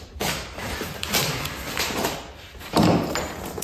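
Large cardboard shipping box being opened by hand: tape and cardboard flaps scraping and rustling in several short strokes, the loudest about three seconds in.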